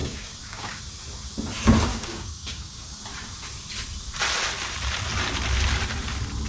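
Packaging being handled: a couple of dull knocks as the cardboard shipping box is shoved aside, then about four seconds in a plastic bubble-wrap bag crinkling as it is picked up and opened.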